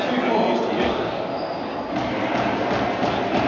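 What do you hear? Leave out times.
Racquetball rally in an enclosed court: the ball is struck by racquets and smacks off the walls in a run of sharp, echoing hits, with short high squeaks from shoes on the wooden floor.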